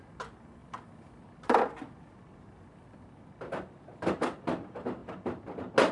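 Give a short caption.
Crowbar prying at a metal gutter spike.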